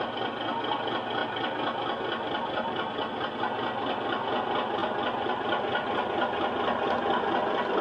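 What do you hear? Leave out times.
DCC sound decoder in a model Class 37/9 diesel locomotive, playing a Mirrlees engine sound through an EM2 speaker: the engine runs steadily.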